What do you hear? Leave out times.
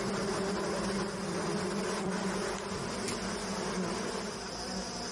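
Honeybees buzzing around their wild comb in a steady drone.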